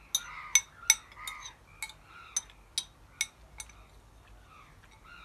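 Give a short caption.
Spoon clinking and scraping against a bowl while scooping up food.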